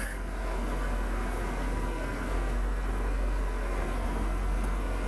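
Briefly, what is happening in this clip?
Dodge Charger's V8 idling steadily, heard from inside the cabin while the car stands still.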